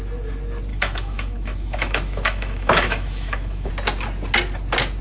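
Irregular light clicks and taps of hand tools (a trimming blade and a metal taping knife) being handled against the wall, the loudest about two and a half seconds in, over a steady low hum.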